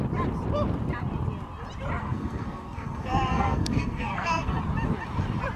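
A dog giving short, high, excited barks and yips in bursts, over a steady low rumble.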